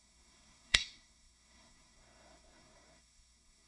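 A single sharp snap about a second in, with a brief ring-out in a small room.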